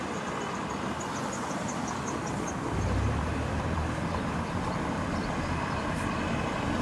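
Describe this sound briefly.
Street traffic: car and bus engines running and passing close by.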